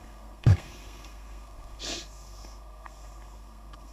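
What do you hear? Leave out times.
A single sharp thump.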